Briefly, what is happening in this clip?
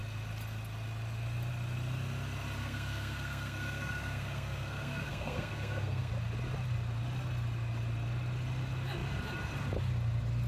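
A small kitten meowing a few times, thin rising and falling calls.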